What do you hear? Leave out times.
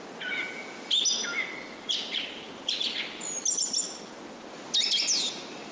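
Small birds chirping and singing.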